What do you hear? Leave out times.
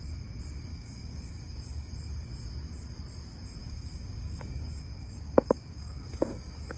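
A steady chorus of night insects trilling high.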